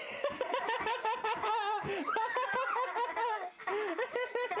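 High-pitched laughing and giggling: a string of quick rising-and-falling laugh notes, with a short break a little before the fourth second.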